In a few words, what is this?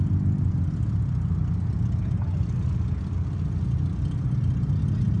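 car engine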